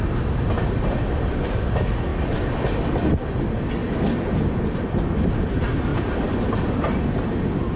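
Indian Railways express passenger train running at speed, heard from outside the coach: a steady rumble of the wheels on the track with irregular clicks over rail joints.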